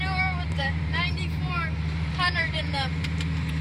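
Large farm tractor's diesel engine running steadily under load, heard from inside the cab, as it tows a manure tanker; a deep, even drone with no change in speed.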